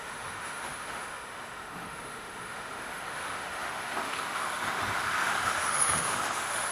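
Model train running on the layout's track: a steady whirr of its small electric motor and wheels that grows louder about four and a half to five and a half seconds in as it passes close by, with a few faint clicks.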